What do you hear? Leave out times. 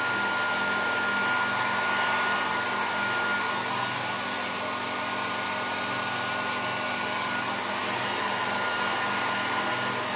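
Compact travel hair dryer running steadily at medium speed, blowing through a kitchen colander fitted over its nozzle as a diffuser: an even rush of air with a thin high whine and a low motor hum.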